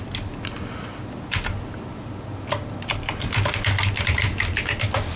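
Computer keyboard typing, faint: a few separate keystrokes, then a quick run of keys in the second half as a sudo password is entered at a terminal prompt.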